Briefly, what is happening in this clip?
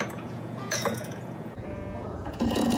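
Near-quiet handling of a glass wine bottle being turned over a candle flame: scattered faint clicks and ticks.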